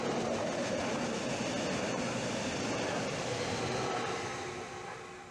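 Stadler FLIRT electric multiple unit (MÁV class 415) running past close by: a loud, even rush of wheels on rail and moving air, fading away over the last two seconds as the train leaves.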